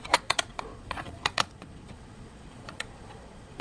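Hard plastic LEGO pieces clicking and tapping as they are handled. There is a quick run of sharp clicks in the first second and a half, then a few single clicks.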